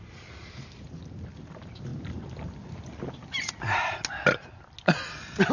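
Men drinking from cans, then a breathy exhale of satisfaction about three and a half seconds in, with a few short mouth clicks near the end.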